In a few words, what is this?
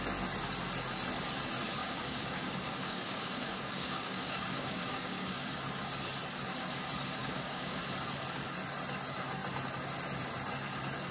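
bicycle engine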